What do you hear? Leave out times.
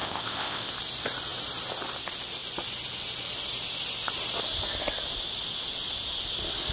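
Steady, high-pitched chorus of insects in the background, with a few faint knocks.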